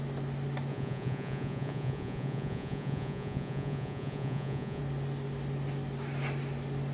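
A steady low hum with several overtones runs throughout. Over it, a few faint rustles of paper pages being handled, mostly near the end.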